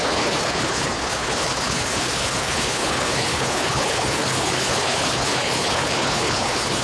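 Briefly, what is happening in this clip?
Small waves washing onto a shallow sandy beach.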